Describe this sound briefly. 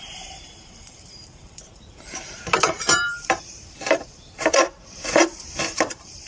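Chef's knife working on a wooden cutting board: scattered knocks and clinks as a garlic clove is handled and cut.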